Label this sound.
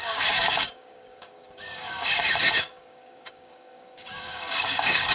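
drill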